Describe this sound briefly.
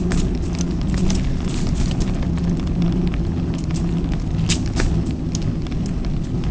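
Mountain bike riding over a rough dirt-and-gravel trail: a loud, steady low rumble of tyres and the shaking camera mount, with many small clicks and rattles from the bike and loose stones.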